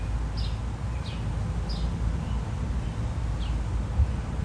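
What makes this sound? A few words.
bird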